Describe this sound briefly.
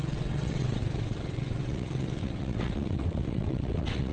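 Motorbike engine running as the bike rides along a lane.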